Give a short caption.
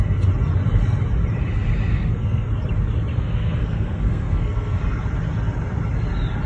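Steady low rumble of road vehicles heard from inside a car's cabin.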